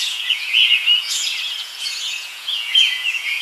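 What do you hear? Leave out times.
Songbirds chirping and singing: a busy chorus of many short, overlapping chirps.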